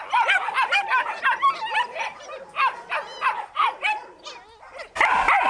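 A litter of about three-week-old Malinois puppies yipping and whining, many short high calls overlapping several a second. About four and a half seconds in, after a brief lull, a louder and denser chorus of yips starts.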